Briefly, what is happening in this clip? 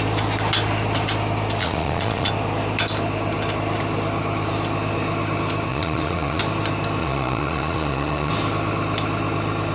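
A wrench clicking against a tricycle pedal spindle as the pedal is tightened onto the crank arm.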